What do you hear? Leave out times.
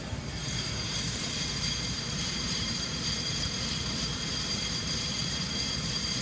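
Sonofresco 1 lb fluid bed coffee roaster running mid-roast: its hot-air blower rushes steadily while the beans churn in the glass roasting chamber.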